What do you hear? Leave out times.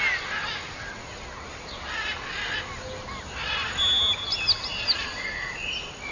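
Wild birds chirping and calling in a mixed chorus: short whistled notes, quick pitch glides and rapid trills.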